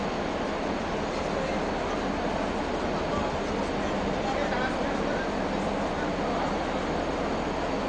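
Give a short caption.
Steady rumbling noise of wind and ship's machinery on an open deck, with a low hum underneath and faint voices now and then.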